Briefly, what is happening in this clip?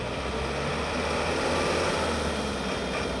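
Truck engine idling with a steady low rumble.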